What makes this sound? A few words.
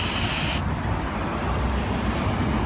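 spray paint can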